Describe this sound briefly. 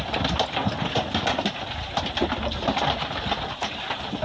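Wild hogs feeding on a deer carcass in a trailer: irregular crunching, tearing and chewing, with frequent sharp clicks and knocks.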